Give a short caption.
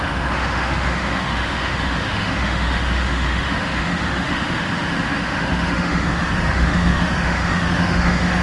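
Volvo FMX 460's 13-litre six-cylinder diesel idling steadily with a low hum.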